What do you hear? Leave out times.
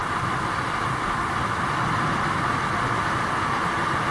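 Steady riding noise from a bicycle on pavement: tyre and drivetrain hum with a fluttering low rumble of wind on the microphone.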